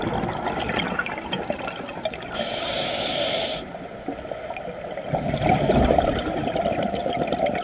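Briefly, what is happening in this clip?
Scuba regulator breathing underwater.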